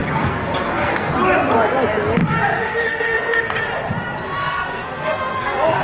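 Basketball game sound in a school gymnasium: crowd chatter and shouting voices over the court, with a basketball bouncing on the hardwood floor and a sharp knock about two and a half seconds in.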